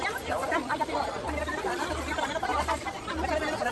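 Chatter of many voices among a crowd of shoppers and vendors in a busy open-air market, no single voice standing out.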